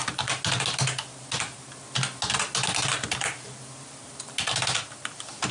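Computer keyboard typing in quick runs of keystrokes, with a short pause a little after the middle.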